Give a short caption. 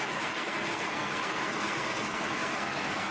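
Tractor-driven BX42S PTO wood chipper running and chipping branches, a loud, continuous mechanical clatter that swells and dips as branches go through the cutter.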